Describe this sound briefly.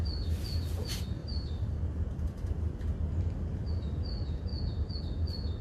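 Chickens in a pen.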